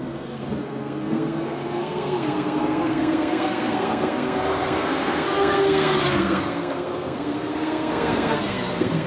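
GT3 race car engines at full throttle passing by, their pitch stepping with gear changes. The loudest car goes by a little past halfway, its pitch falling as it passes.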